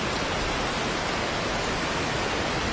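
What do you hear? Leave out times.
Heavy rainstorm: a steady, even hiss of downpour with an uneven low rumble beneath it.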